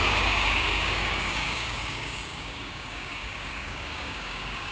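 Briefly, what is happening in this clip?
Street traffic: a steady rumble of vehicles passing.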